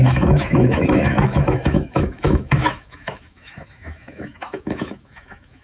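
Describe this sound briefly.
A deck of oracle cards shuffled by hand.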